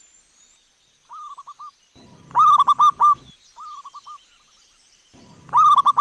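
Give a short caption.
Zebra dove (perkutut) cooing.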